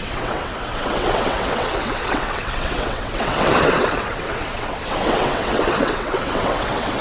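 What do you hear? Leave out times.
Small waves washing up onto a shell-and-gravel beach, a hissing wash that swells and eases several times, with wind buffeting the microphone.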